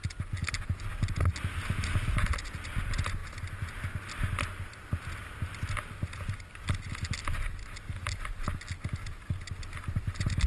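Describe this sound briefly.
Skis running through fresh powder snow: a steady hiss of snow with a low rumble beneath, broken by several sharp knocks.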